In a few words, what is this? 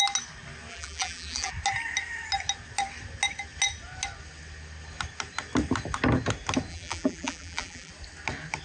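spoon and bowl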